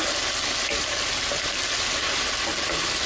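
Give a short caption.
Cubed chicken sizzling steadily as it fries in oil in a ceramic pan, stirred with a wooden spatula that clicks against the pan a few times.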